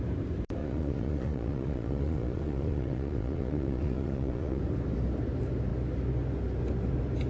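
Road and engine noise inside a moving car: a steady low rumble, broken by a brief drop-out under a second in.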